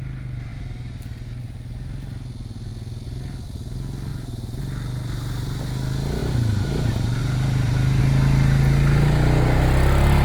頭城鎮港口里, Yilan County - next to the beach
In the woods next to the beach, Cicadas sound, Sound of the waves, Very hot weather, Traffic Sound